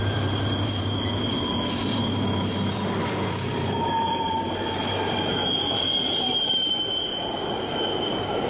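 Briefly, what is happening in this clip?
ÖBB class 2143 diesel-hydraulic locomotive working hard as it hauls a passenger train past.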